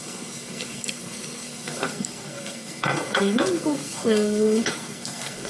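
Dishes and cutlery clinking lightly, in scattered small knocks, with a short voice sound about three seconds in and a brief held tone just after.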